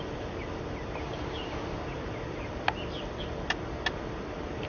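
Steady low rumble of wind and a large container ship passing close by, with a faint hum. Several short sharp ticks come through it, and a few faint bird chirps sound in the middle.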